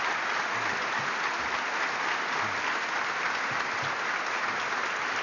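A large audience applauding: dense, steady clapping with no let-up.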